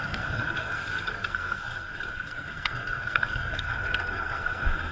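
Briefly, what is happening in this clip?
Underwater ambience picked up through a camera housing: a steady hum and low rumbling.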